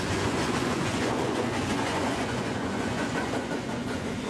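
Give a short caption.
Double-stack intermodal well cars of a long freight train rolling past close by at about 40 mph: a steady rumble and rush of steel wheels on the rails.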